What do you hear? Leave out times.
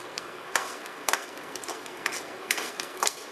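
Cumin, fennel seeds and black peppercorns frying in hot oil in a stainless steel kadai.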